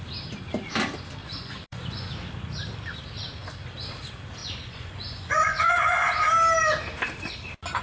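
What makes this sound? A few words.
rooster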